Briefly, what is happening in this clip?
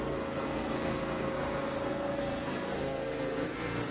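Engine of a compressed earth block press running steadily throughout, its pitch dipping and recovering now and then.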